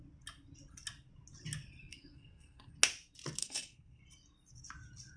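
Small plastic clicks and taps from handling a squeeze bottle, a plastic cup and a plastic spoon, with one sharp knock a little over two and a half seconds in.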